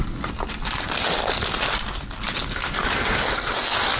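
Thin plastic shrink-wrap being peeled and pulled off a CD jewel case: crinkling and crackling that grows louder near the end as the film comes away.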